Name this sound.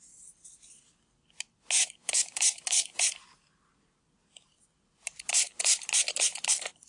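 spray bottle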